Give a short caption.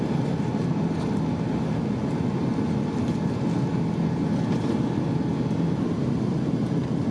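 Steady cabin noise of a Qantas Airbus A330-300 climbing out shortly after takeoff, heard from a window seat: a low, even rumble of its General Electric CF6 engines and the airflow past the fuselage.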